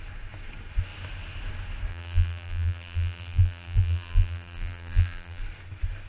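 Mountainboard rolling fast down a gravel track: its tyres rumble over the loose stones, with irregular low thumps from bumps and wind buffeting the microphone.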